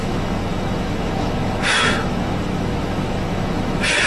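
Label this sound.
breathing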